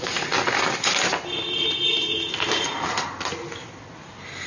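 Paper rustling as a folded instruction booklet is handled and turned over, in several short rustles.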